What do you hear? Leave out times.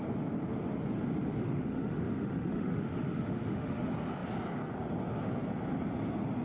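Several BAE Hawk T1 jets' Rolls-Royce Adour turbofans at high power as the jets roll down the runway together for takeoff: loud, steady jet noise with no break.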